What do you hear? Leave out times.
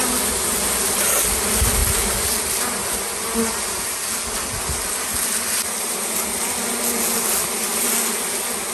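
A mass of honey bees on a wild comb held in bare hands, buzzing steadily.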